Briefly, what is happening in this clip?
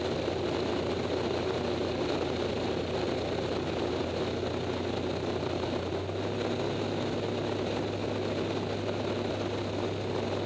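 Acroduster SA750 biplane's piston engine and propeller running steadily, heard from on board, with a broad rush of airflow.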